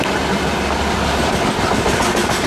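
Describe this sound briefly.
Diesel locomotive and its long passenger train passing at speed.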